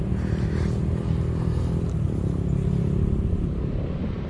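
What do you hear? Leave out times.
Aircraft engines droning as a steady low rumble, with no clear rise or fall.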